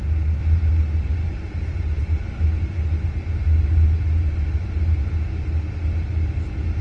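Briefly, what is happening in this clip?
Steady low rumble of a Boeing 737-800 flight deck on final approach, a mix of airflow and engine noise heard from inside the cockpit.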